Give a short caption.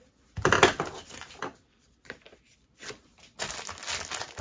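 Plastic packaging crinkling and rustling as it is handled.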